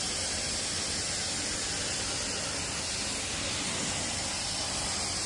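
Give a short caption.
Carpet-cleaning extraction wand working across carpet, its spray and vacuum suction making a steady rushing hiss without a break.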